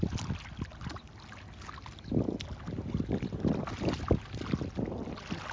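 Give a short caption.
Hands splashing and sloshing in shallow muddy water in irregular bursts, with wind rumbling on the microphone.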